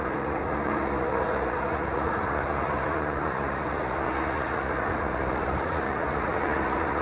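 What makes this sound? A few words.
freight train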